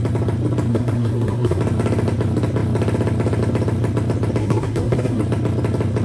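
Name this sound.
motorcycle engine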